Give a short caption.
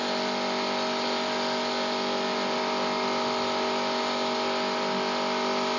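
Pressure washer running steadily.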